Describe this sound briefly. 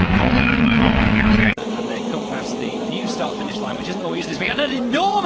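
Racing car engines running at high revs, their pitch stepping up and down with gear changes.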